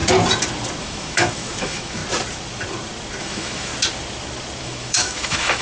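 A handful of sharp, isolated clicks and light knocks, spaced about a second apart, the loudest near the end: a power cord being plugged into a Monoprice Select Mini 3D printer and its power switch being flicked on.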